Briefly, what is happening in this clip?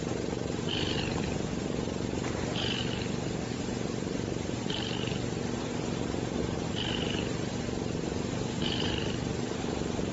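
Bengal cat purring softly and steadily while being petted, close to the microphone.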